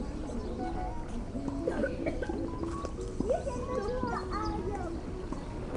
Bosco, Perugia, Italien - relais s. clemente
relais s. clemente
Perugia PG, Italy, 15 July 2015